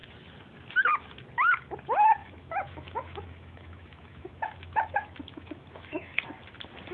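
Pitbull–Lhasa Apso mix puppy whimpering: a quick run of short, high-pitched cries that rise and fall, strongest between a half and two and a half seconds in, then softer, scattered whimpers.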